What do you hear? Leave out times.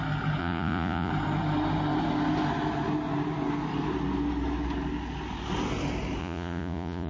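Diesel engines running steadily: a JCB 3DX backhoe loader working at the roadside while heavy trucks drive past it.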